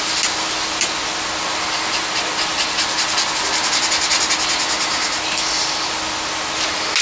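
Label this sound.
paintbrush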